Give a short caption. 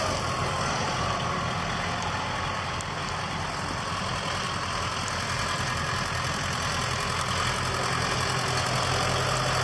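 New Holland TS110 tractor's diesel engine running steadily as the tractor drives across snow.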